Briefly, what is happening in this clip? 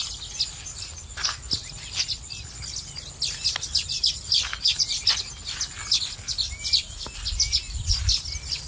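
A flock of sparrows chirping busily in a ripening rice paddy, with a steady high thin tone running under the calls.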